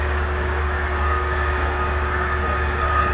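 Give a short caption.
Steady low electrical hum with an even hiss and a few faint steady tones: the background noise of the recording, with no other event standing out.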